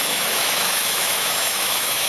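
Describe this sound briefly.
AgustaWestland AW139 helicopter running on the ground with its rotor turning: a steady turbine whine and rush of air from its twin turboshaft engines that holds unchanged throughout.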